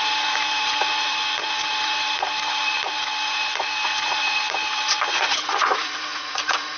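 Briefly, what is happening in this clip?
Desoldering: solder being cleared from a circuit board's through-holes, heard as irregular small crackling clicks over a steady faint hum and hiss.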